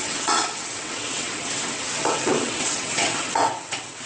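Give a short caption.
Raw-mango pulihora, cooked rice with grated mango and tempering, being mixed by hand in a large stainless-steel bowl. Irregular clicks and knocks against the metal sound over a soft rustle.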